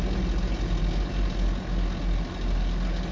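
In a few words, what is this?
car engine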